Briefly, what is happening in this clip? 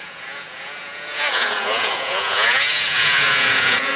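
Snowmobile engine running steadily at a lower level.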